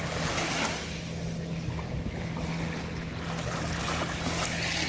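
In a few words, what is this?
wind and waves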